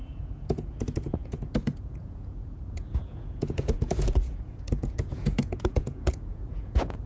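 Typing on a computer keyboard in irregular bursts of keystrokes, with one sharper key press near the end.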